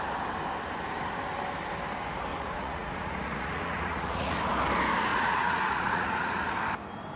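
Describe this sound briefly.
City tram running along the street.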